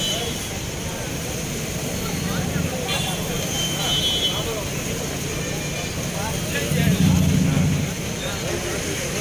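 Roadside street ambience: several people talking at once over passing traffic, with short vehicle horn toots. A louder low rumble, a vehicle passing close, comes about six and a half seconds in.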